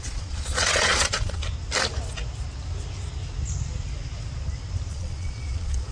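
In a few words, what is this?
ambience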